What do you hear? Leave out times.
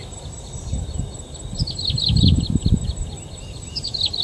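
A prinia singing.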